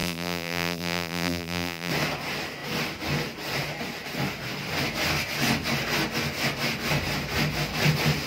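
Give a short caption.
Steel wool scrubbing pad scrubbing a gas stove, a rasping sound in quick, even back-and-forth strokes.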